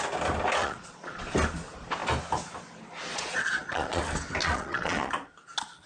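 Irregular knocks and rustling scrapes from a kitten bumping and rubbing against the camera, its fur brushing over the microphone.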